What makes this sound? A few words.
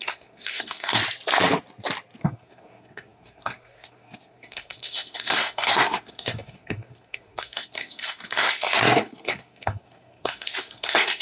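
plastic wrapper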